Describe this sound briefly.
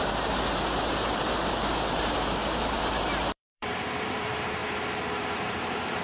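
Fast mountain river rushing over rocks, a steady wash of whitewater noise.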